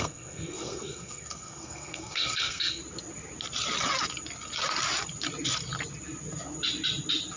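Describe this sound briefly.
Leaves and stems rustling and crackling in short bursts as the fishing rod and a hand push through dense undergrowth, over a steady high, thin forest-insect drone.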